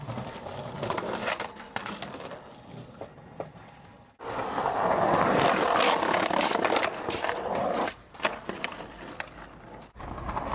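Skateboard wheels rolling over rough concrete pavement, with sharp clacks of the board hitting the ground. The sound changes abruptly twice as one clip cuts to the next, and the loudest rolling is about four to seven seconds in.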